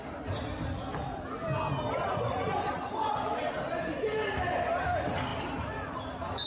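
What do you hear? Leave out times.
A basketball being dribbled on a hardwood gym floor during a game, with repeated bouncing thuds and people's voices echoing around the gym.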